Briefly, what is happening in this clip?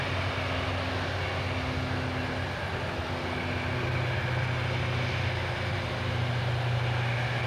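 Steady low hum and rushing noise of a Boeing 737-700 jet airliner and its ramp equipment at the gate, with a faint higher whine above it.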